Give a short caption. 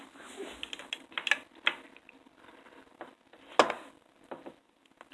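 Handling noise of a phone: scattered irregular clicks, knocks and rustles as it is picked up and moved about.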